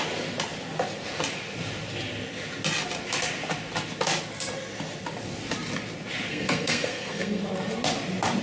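Irregular light plastic clicks and taps: the plastic bottom access cover of an HP Pavilion G6 laptop is being pressed and snapped back onto the chassis. About a dozen short clicks, the loudest about halfway through.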